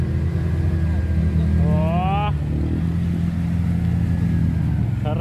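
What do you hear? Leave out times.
An ATV engine runs under load as the quad pushes through deep muddy water and bogs down.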